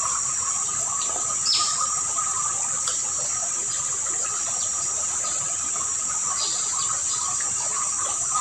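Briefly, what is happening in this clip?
Steady insect chorus in riverside vegetation.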